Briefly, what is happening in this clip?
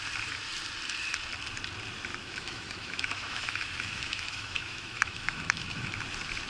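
Bicycle tyres hissing on wet asphalt, with many small clicks and rattles from the bike running over the rough, broken road surface.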